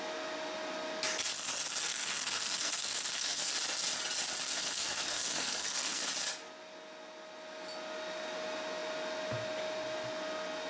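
MIG welding arc on aluminium from a Parkside PMSG200A2 welder: a loud, even hiss that starts about a second in and stops abruptly about five seconds later. Before and after the arc, the welder runs with a steady hum and a high, constant whine.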